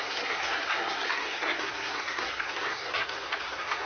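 Audience applauding: a dense clatter of many hands clapping that eases a little near the end.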